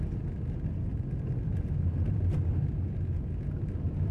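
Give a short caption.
A car driving along an unpaved dirt road, heard from inside the cabin. The engine and tyres make a steady low rumble on the loose surface, with scattered small ticks.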